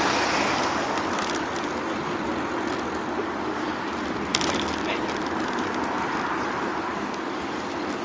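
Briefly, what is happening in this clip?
Road noise heard from a bicycle in town traffic: a steady rush of tyre and wind noise.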